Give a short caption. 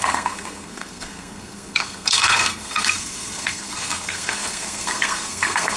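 Crisp fried namak pare rustling and clattering as handfuls are picked up and dropped onto a plate, in scattered bursts.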